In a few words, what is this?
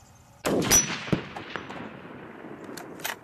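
rifle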